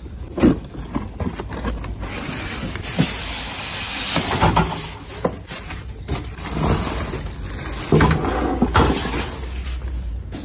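An electric barbecue grill being unpacked: a cardboard box, a polystyrene packing sheet and plastic wrapping handled and rustling, with a few sharp knocks.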